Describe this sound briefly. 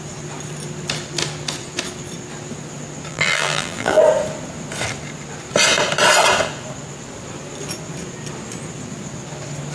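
A metal spoon scraping and clinking against a plate while scooping up sliced hotdogs, in about five short bursts with pauses between.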